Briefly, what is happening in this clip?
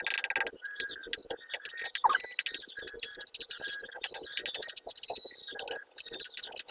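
A screwdriver tip scraping and prying at termite-hollowed wood in a window frame, the rotten wood crumbling in quick, irregular scratches and clicks.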